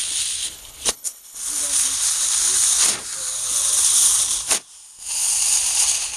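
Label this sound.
firework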